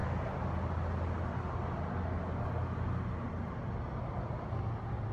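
Steady road traffic noise: an even low rumble with a hiss over it, and no single vehicle passing by distinctly.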